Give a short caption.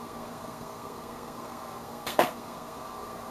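Steady mechanical hum of an air conditioner.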